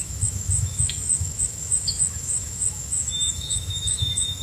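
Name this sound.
insect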